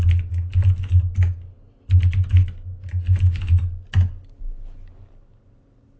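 Typing on a computer keyboard: two quick runs of keystrokes with a short pause between them, dying away after about four seconds.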